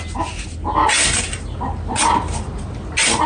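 Abrasive sanding pad rubbed along a steel scythe blade to sharpen it: four short rasping strokes, about one a second.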